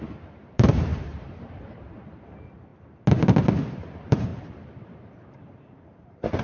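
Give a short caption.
Fireworks display.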